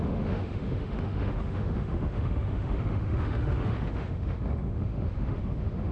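Steady wind rushing over the microphone of a motor scooter riding at speed, with road and engine noise underneath.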